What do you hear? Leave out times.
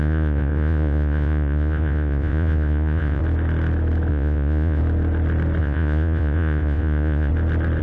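Small boat's motor running loudly and steadily at cruising speed, its even drone unchanged throughout.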